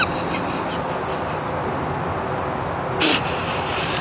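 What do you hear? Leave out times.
A man laughing in a few breathy bursts.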